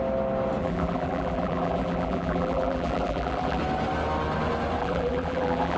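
EMD diesel locomotive engine idling: a steady deep throb, with whining tones above it that drift slowly up and down.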